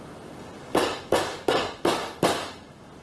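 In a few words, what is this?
hammer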